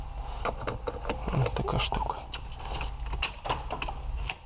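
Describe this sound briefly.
Irregular clicks and knocks of hands handling plastic dashboard trim and small parts in a car's cabin, over a steady low hum.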